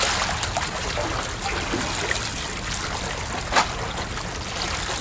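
Water washing and trickling against concrete breakwater tetrapods, with wind buffeting the microphone; a single sharp click about four seconds in.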